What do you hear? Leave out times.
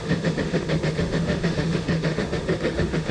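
Narrow-gauge steam train running along the line, with the rumble of wheels on rail and the engine working.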